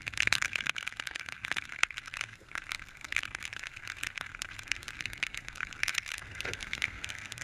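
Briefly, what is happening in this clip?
A windsurf board planing over choppy sea: a steady rush of water and wind, thick with crackling spray and droplets striking close to the microphone.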